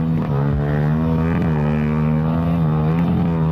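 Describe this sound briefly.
Sport motorcycle engine held at high revs.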